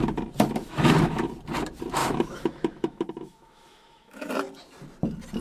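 Gear being handled in an inflatable boat: rubbing, scraping and light knocks for about four seconds, then one more short scuffle. Near the end a common loon starts a long, steady wailing call.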